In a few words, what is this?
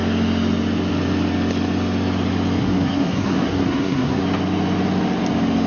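chainsaw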